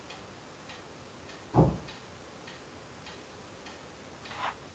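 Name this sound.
ticking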